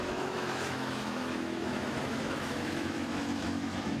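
Street stock race cars' engines running at speed on a dirt oval, a steady drone whose pitch shifts slightly as the pack goes by.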